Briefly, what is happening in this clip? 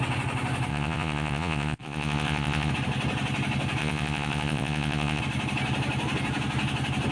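Motorboat engine running steadily under way, a fast even chugging.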